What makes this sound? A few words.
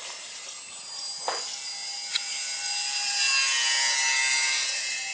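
RC airplane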